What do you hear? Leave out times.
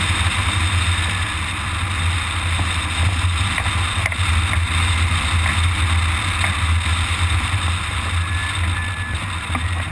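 Airflow rushing over a camera microphone fixed to a hang glider in flight: a steady, loud wind hiss with a deep rumble of buffeting underneath.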